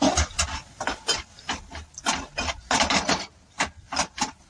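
Flat metal spatula stirring a thick coconut-and-khoa mixture in a metal pot, with an irregular run of scrapes and taps against the pot, about two or three a second.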